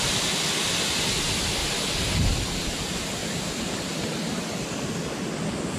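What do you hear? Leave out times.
Steam hissing steadily from a fumarole, a steam vent among rocks in a geothermal field.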